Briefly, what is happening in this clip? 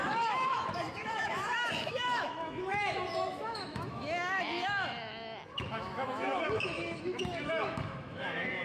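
Indoor basketball game on a hardwood gym floor: the ball bouncing, with many short sneaker squeaks as players run and cut. It echoes in a large hall, with players' voices calling out.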